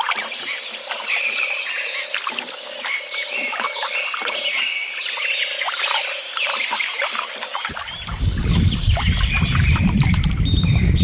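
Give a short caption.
A chorus of wild birds and frogs calling, with many short overlapping chirps and falling whistles.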